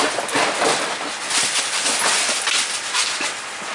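Dogs running through dry leaves: irregular crunching footfalls and rustling, several a second.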